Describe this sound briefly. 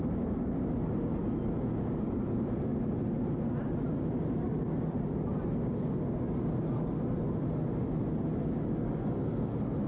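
Vintage 1930s BMT Standard subway car running, heard from inside the car: a loud, steady rumble from wheels on the rails, with a low hum.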